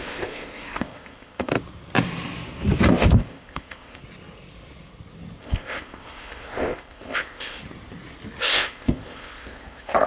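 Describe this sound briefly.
Handling noises: scattered light knocks, taps and rustles.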